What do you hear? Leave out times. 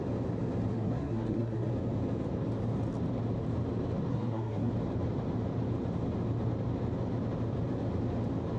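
Steady road and tyre noise with a low drone, heard from inside the cabin of a moving car.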